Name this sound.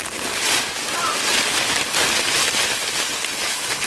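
rustling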